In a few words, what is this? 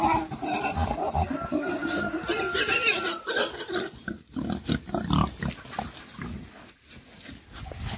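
pig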